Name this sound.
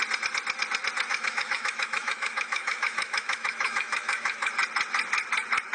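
tractor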